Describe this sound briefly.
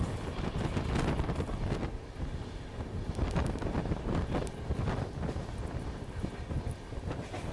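A passing train's horn held as one long steady blast.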